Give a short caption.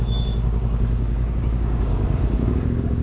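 Yamaha Ténéré 700's parallel-twin engine running steadily at low revs, with no revving up or down.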